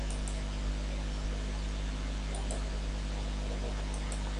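Three faint computer-mouse clicks, each a quick double tick, about a second and a half apart, over a steady electrical hum and hiss from the recording setup.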